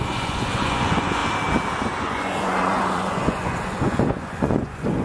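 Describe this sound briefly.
Boeing 737 Next Generation jetliner on approach.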